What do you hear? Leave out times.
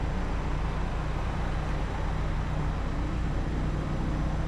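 An engine idling steadily, a constant low rumble with a fixed hum.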